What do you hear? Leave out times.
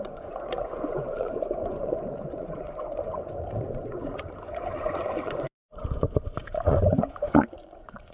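Sea water gurgling and rushing around the camera as a steady noise.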